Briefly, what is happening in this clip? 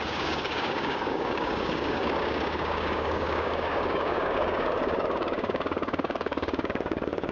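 NH90 helicopter in flight: loud, steady rotor and twin RTM322 turboshaft noise as it flies its display.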